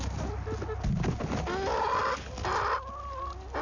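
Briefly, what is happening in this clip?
A flock of hens clucking and squawking.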